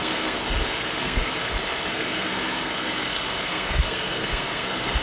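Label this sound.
noise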